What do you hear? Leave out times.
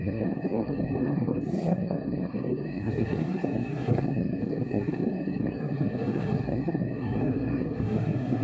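Steady road and engine rumble heard from inside a moving car's cabin.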